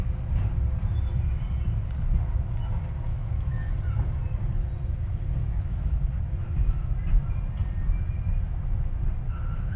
Stadtgarten, Köln - tree crickets, trains
tree crickets, lower pitched because temperature, a long freight train, among others.
(Tascam iXJ2 / iphone, Primo EM172)